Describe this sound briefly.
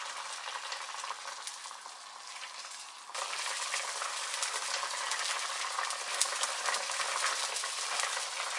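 Chicken thigh pieces and sliced onion sizzling and simmering in a frying pan, with a few light knocks.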